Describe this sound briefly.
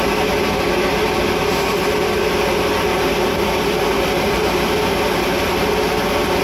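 Metra diesel commuter train running on the rails, a steady rumble with the wheels squealing in a high, steady ring.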